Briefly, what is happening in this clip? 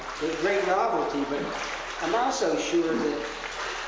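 Pool water splashing and churning as plastic gallon jugs are pushed and swung through it underwater.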